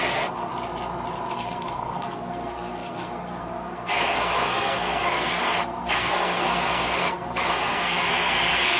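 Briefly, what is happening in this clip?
Airbrush spraying paint with a steady hiss, broken by about a dozen short breaks as the trigger is let off.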